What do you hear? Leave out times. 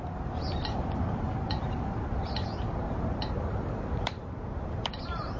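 Drumsticks striking a drum practice pad in slow, evenly spaced single strokes, about 70 a minute, as a metronome-tempo stroke exercise.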